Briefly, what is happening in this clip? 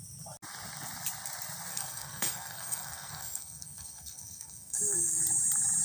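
Food cooking in a lidded wok over a crackling wood fire.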